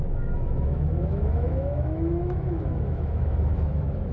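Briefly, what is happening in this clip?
Scania L94UB single-deck bus under way, heard from inside the cabin: the engine drones steadily under a wash of road and body noise.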